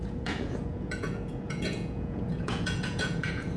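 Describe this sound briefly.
Metal spoons and forks clinking and scraping against plates while people eat, in irregular light clinks with a brief ring after some of them.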